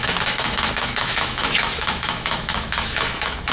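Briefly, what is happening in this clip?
Homemade plastic-syringe piston engine with a wire crank and CD flywheel, running on air blown into it through its tube.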